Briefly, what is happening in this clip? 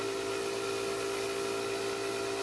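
Air compressor running steadily, with compressed air hissing through a coiled hose into a large inflatable pool float as it fills.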